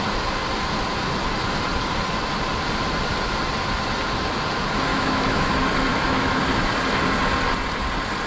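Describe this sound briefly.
Heavy farm machinery running steadily, a combine harvesting corn with a tractor working alongside.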